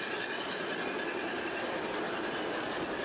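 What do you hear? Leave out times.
G-scale model freight train running past on its track: a steady whir of its electric motor and wheels on the rails.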